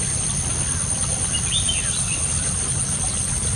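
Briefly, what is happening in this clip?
Rainwater runoff trickling and flowing through shallow grassy and muddy field channels, over a steady high insect drone.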